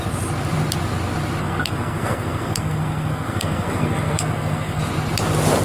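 Kitten purring while being stroked: a steady low rumble with brief breaks every second or two as it breathes. A sharp tick repeats a little faster than once a second.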